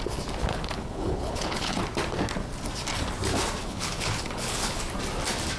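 Pages of a Bible being leafed through: faint, irregular paper rustles and soft flicks.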